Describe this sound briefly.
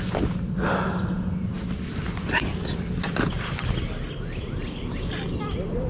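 Steady high-pitched drone of insects, with about half a dozen sharp clicks and taps scattered through it as a baitcasting rod and reel is handled.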